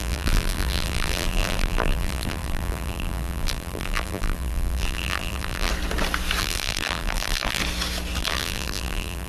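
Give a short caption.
Paper rustling and crinkling as sheets of die-cut paper pieces are handled and pieces are pressed out and lifted off, with scattered light clicks and taps.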